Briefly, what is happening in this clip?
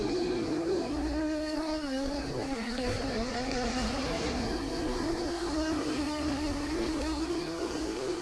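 Diatone Roma L5 5-inch FPV quadcopter in flight, its brushless motors and propellers giving a steady whine.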